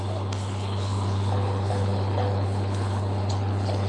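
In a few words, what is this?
excavator engine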